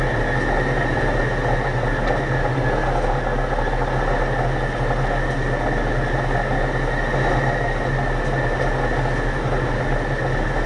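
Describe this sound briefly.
Foxbat A22LS light aircraft's four-cylinder Rotax 912 engine and propeller running steadily, heard from inside the cockpit through a landing.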